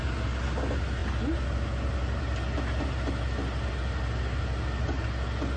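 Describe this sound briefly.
Propane-powered school bus engine idling with a steady low hum.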